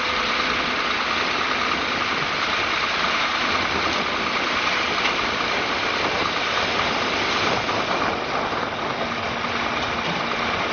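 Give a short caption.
Scania P440 6x6 dump truck's diesel engine running as the loaded truck drives slowly through mud, its pitch gliding.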